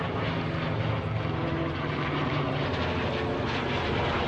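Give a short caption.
Engines of a pair of airplanes flying overhead in formation.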